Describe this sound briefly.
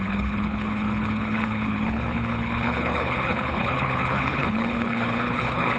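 Quad (ATV) engine running at steady throttle, heard close from the machine itself, its pitch dipping and coming back up a few times. A steady rush of wind noise runs underneath.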